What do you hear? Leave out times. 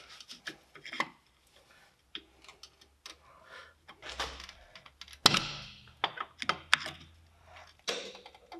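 Screwdriver levering and scraping between the brake pad and disc of an Opel Corsa C front brake caliper, forcing the caliper piston back: irregular metal scrapes and clicks, with a few sharper knocks.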